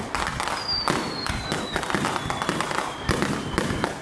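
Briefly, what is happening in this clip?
Fireworks display: a dense, continuous stream of bangs and crackling from aerial shells bursting.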